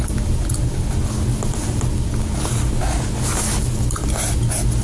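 Pencil scratching and tapping on notebook paper in short irregular strokes, with small clicks and soft rustles, over a steady low hum.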